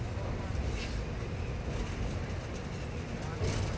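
Steady low rumble of a passenger train running across a steel truss bridge, heard from inside the coach, with a couple of sharp clacks about a second in and near the end.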